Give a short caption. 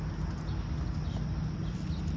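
Outdoor ambience: a steady low rumble.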